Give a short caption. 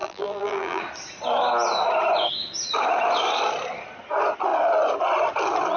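Bengal tigress growling and calling again and again at her cubs, a stern scolding.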